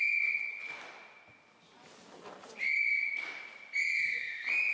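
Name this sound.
whistle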